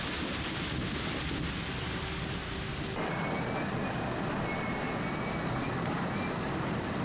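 Onions pouring off the tailgate of a tipping trailer into a receiving hopper, a dense rush of noise. About two and a half seconds in it gives way to the steadier, lower noise of the tipping trailer and the hopper's conveyors running.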